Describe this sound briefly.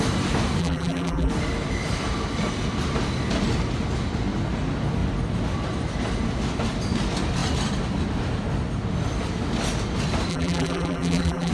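New York City subway train pulling into the station and passing close by, with wheels and track rumbling and clattering and steady high squealing tones over them.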